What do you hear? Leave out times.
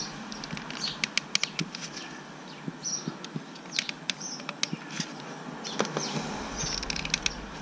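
Caulking gun clicking in quick runs as its trigger is squeezed to pump silicone adhesive around a fish-finder transducer, with short high bird chirps in the background.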